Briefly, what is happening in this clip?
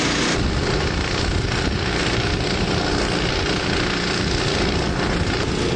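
Telehandler's diesel engine running.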